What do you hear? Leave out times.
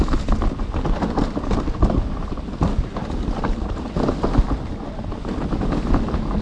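Mountain bike descending a steep, rough trail: tyres rumbling over dirt and rocks, with a constant clatter of small knocks and rattles from the bike.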